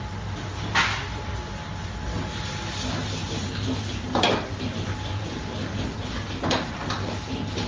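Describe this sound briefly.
Commercial kitchen ambience.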